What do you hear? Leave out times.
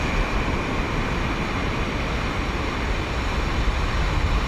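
Ocean surf washing and foaming, with wind rumbling on the microphone.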